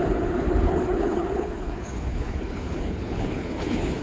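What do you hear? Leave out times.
Moscow metro 81-740/741 Rusich articulated train heard from inside the car while running, with a loud, steady rumble of wheels on rails.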